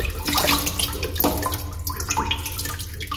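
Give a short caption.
Drain water trickling and splashing out of the opened bottom of a chrome sink P-trap into a bucket and over a hand, as the trap is emptied to clear a clog. Many small splashes and drips.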